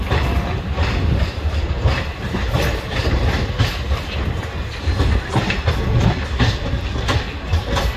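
Passenger train coaches running at speed, heard from the moving coach: a steady low rumble with the wheels clicking irregularly over the rail joints, several clicks a second.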